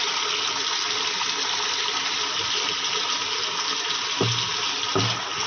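Yogurt-and-spice masala sizzling steadily as it fries in oil in a pan. Two dull knocks come near the end.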